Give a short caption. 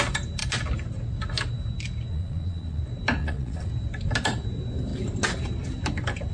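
Irregular small clicks and taps of screws and plastic parts being handled and fastened by hand in a van's front-end grille frame, over a low steady background rumble.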